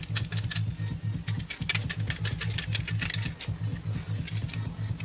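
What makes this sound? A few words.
hand tool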